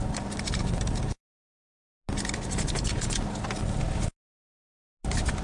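Aluminium foil being handled and pressed onto a model airplane fuselage: light crinkling and rubbing, with small clicks, over a steady low hum. The sound cuts out to dead silence twice, for about a second each time.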